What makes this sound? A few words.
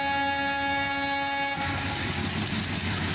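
diesel locomotive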